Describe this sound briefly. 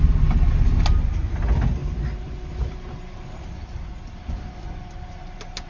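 Car engine running with an even low pulse.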